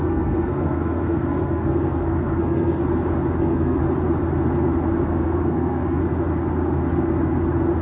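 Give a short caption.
Steady cabin drone inside a Boeing 737 MAX 8: engine hum and air noise with a low, even rumble.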